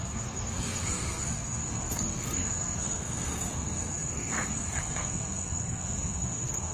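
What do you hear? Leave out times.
Crickets giving a steady high trill over a low outdoor rumble, with a few faint rustles and clicks from handling the kayak seat.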